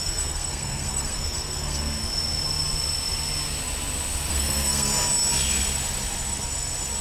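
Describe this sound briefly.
A small electric RC plane's motor and propeller whining, its pitch wavering up and down with the throttle.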